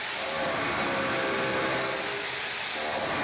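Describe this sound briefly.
Hammer drill running almost nonstop while it drills a row of holes into a gypsum-slab wall.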